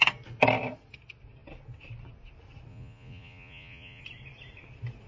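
Two sharp clicks about half a second apart, then lighter scattered ticks: hands fitting alligator clips onto thermistor wire leads against a wine cooler's plastic cabinet liner.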